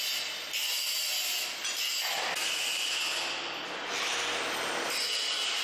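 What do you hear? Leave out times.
Handheld angle grinder cutting into a steel section with an abrasive disc: a steady, high-pitched grinding whine that dips briefly several times as the disc eases off the metal.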